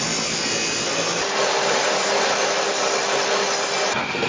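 DeWalt abrasive chop saw cutting through steel tube: a steady, harsh grinding hiss of the cut-off wheel in the metal, which stops abruptly about four seconds in.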